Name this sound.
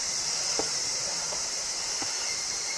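cicadas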